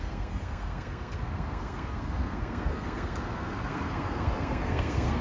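Steady city street traffic noise: a continuous rumble of passing vehicles.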